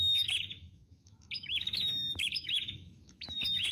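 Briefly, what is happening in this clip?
Bar-winged prinia (prenjak) calling over and over.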